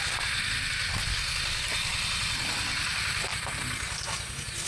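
Steady outdoor hiss with a low rumble of wind or handling on the microphone, broken by a few faint clicks and knocks.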